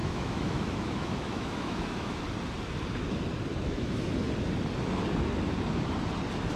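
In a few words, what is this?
ocean waves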